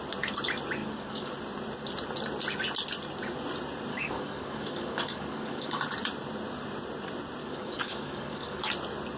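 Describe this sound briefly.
Ducklings paddling and dabbling in a shallow plastic tub of water.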